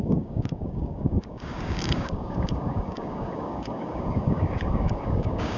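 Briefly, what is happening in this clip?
Wind buffeting the microphone outdoors: a steady low rumbling noise.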